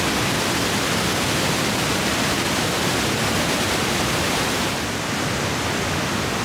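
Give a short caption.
Sankai Falls, a three-tiered waterfall, with water cascading over rock steps: a steady rush of falling water.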